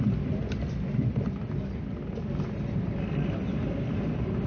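Higer KLG6770G bus engine running as the bus drives in traffic, heard from inside the passenger cabin, with road noise. A brief click comes about three-quarters of a second in.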